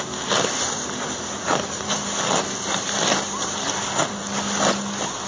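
Grass rustling and crackling with irregular soft knocks as someone steps barefoot and bends in tall grass close to the microphone.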